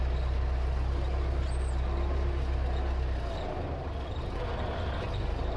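Old tractor's engine running loudly as heard from inside its cab while being driven. A strong deep drone holds steady, then drops away about three and a half seconds in.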